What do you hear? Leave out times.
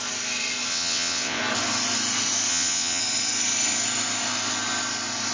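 Belt grinder running steadily as a rusty steel knife blade is held against the abrasive belt: a steady motor hum under the hiss of the belt grinding the metal.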